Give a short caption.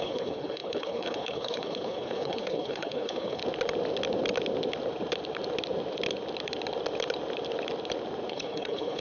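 Heavy rain hitting a motorcycle-mounted camera, with constant irregular sharp clicks of drops striking the housing, over the steady idle of a Honda ST1100's V4 engine.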